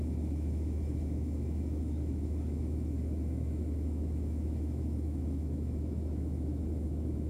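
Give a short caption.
Cabin noise inside a Boeing 737-700 in flight: its CFM56-7B turbofans and the airflow make a steady, even, deep drone, with a faint thin high whine over it.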